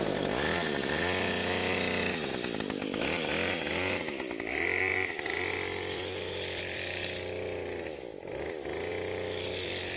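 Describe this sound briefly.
Gas string trimmer's small engine running. The revs dip and climb back several times as the throttle is let off and squeezed again.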